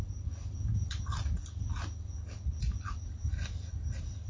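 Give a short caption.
Close-up mouth sounds of a person chewing crunchy spicy papaya salad (tam sua pa) into a clip-on microphone.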